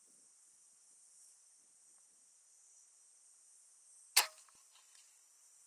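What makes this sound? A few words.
air rifle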